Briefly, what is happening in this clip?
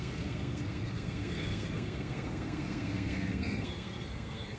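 A vehicle engine runs steadily under general street noise.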